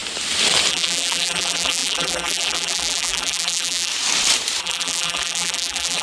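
Dry grass and reed stalks rustling against the camera as it moves through them, with many small crackles.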